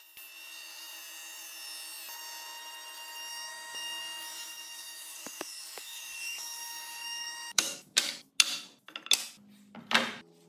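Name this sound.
shaper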